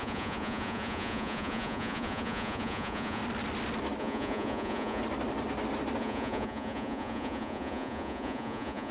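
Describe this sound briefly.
Repco V8 racing engine of a Brabham BT31 running at steady revs, loud and continuous.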